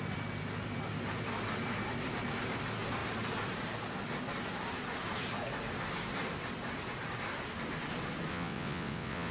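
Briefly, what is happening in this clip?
MAN D0834 four-cylinder inline turbodiesel of a Volkswagen 17-230 OD Euro V bus running, heard from aboard the bus.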